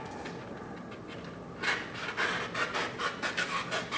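A hand tool scraping and shaving a carving-foam fish form in quick repeated strokes, about four a second, starting about two seconds in.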